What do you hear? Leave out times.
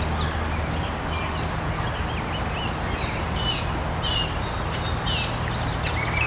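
St. Croix River water flowing steadily, with birds chirping and calling above it.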